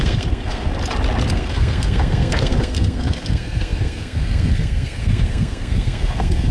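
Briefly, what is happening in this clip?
Mountain bike riding fast down a rough dirt trail: heavy wind rumble on the microphone over tyre noise, with frequent clicks and rattles from the bike as it hits bumps.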